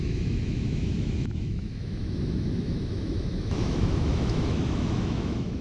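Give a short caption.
Strong wind buffeting the microphone in a heavy, continuous low rumble, with surf washing onto the beach behind it.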